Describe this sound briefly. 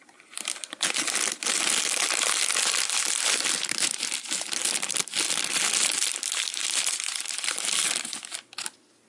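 A cardboard Funko blind box being torn open in short bursts.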